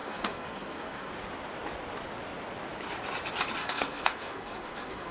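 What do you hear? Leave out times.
A cat nosing and rubbing at an object at close range.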